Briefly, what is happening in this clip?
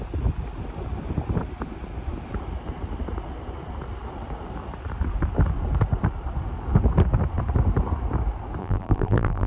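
Wind buffeting the microphone in uneven gusts, a loud low rumble.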